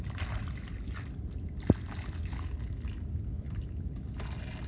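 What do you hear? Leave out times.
Hot water poured from a saucepan into a glass baking dish over a piece of leather, splashing in uneven stretches.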